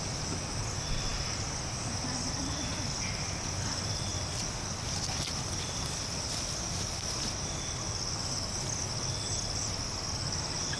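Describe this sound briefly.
Steady high-pitched drone of an outdoor insect chorus.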